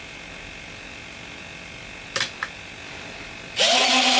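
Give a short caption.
A couple of light clicks.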